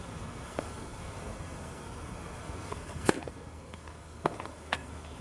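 Tennis rally: sharp pops of racket strikes and ball bounces at irregular intervals, the loudest about three seconds in, with a quicker run of fainter pops near the end.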